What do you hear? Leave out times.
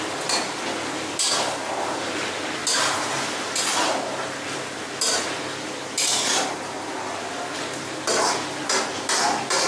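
Metal spatula stirring vegetables in a metal wok.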